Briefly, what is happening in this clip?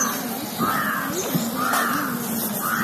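Crow cawing outdoors.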